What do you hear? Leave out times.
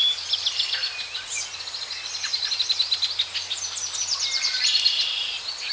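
Birds calling in woodland, several overlapping, with short rising chirps and quick trills repeating throughout.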